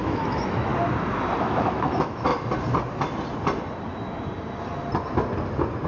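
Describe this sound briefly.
Be 6/8 Combino low-floor tram rolling past through a street junction, its wheels clicking over the rail crossings and points in two runs of clicks, over steady city traffic noise.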